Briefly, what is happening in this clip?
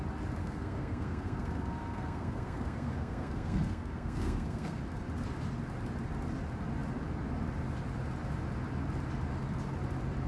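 Scania K280UB city bus with its DC09 five-cylinder diesel, heard from inside the passenger cabin while driving: the engine runs under the road and tyre noise.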